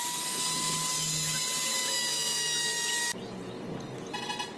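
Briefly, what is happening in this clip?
Handheld electric router running at high speed while cutting along the edge of a hardwood slab.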